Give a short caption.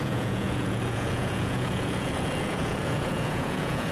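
Heavy truck running under load with the trailer's SAF Intra-Trak hydraulic axle drive engaged.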